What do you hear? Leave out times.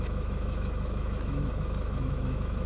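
A vehicle engine idling steadily.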